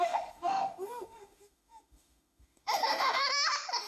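Baby laughing in short bursts, then a pause of about a second and a half, then a loud, high-pitched laugh with wavering pitch.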